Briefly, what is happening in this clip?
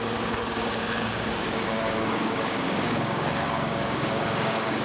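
Sea Lynx naval helicopter's rotors and twin turbines running steadily as it approaches and hovers over a frigate's flight deck to land.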